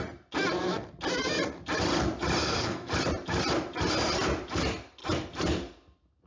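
Alloyman 20V brushless 1/2-inch cordless impact wrench hammering a lag screw into a wall, run in about a dozen short and longer bursts of the trigger; it stops about five and a half seconds in.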